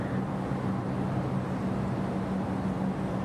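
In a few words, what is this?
train horn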